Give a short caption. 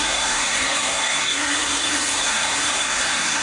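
Steady background hiss with a faint constant hum underneath, unchanging throughout.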